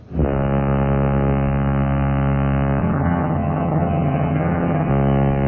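A loud sustained low drone from the film's score: one held, unchanging chord-like tone with many overtones, starting suddenly just after a short click about half a second in.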